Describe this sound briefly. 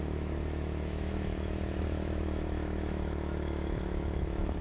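Motorcycle engine running steadily while riding.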